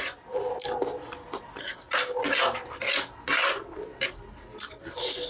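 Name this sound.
cutlery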